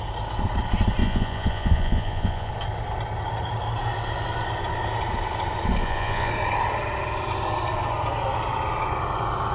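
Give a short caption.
Diesel truck engine sound from a 1/14-scale RC semi truck's sound unit, running steadily.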